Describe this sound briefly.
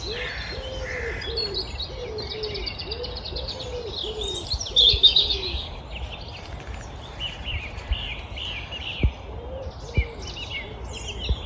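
Dawn chorus: many songbirds singing and chirping at once, overlapping trills and whistles.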